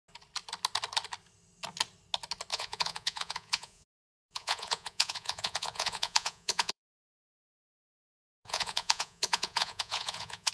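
Rapid key clicks of typing, in four quick runs broken by short silences, as words are typed out letter by letter.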